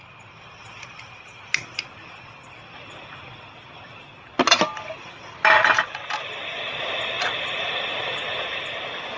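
Lighting a portable canister gas stove: a couple of sharp clicks about two seconds in, then a metal frying pan clanks down onto the burner in two clusters about five and six seconds in, the loudest sounds, followed by a steady hiss of the burning gas.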